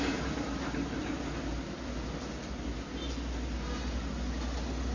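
Trucks passing close by: a steady low engine rumble.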